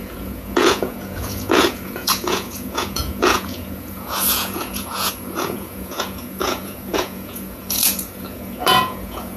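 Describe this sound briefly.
Close-miked eating: a person chewing and biting into crunchy food.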